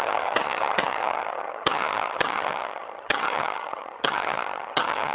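Handgun fired in a rapid string: about eight sharp shots at uneven gaps of half a second to a second, each trailing off in a long echo.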